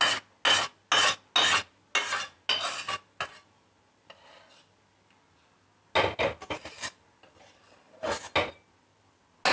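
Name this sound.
spatula scraping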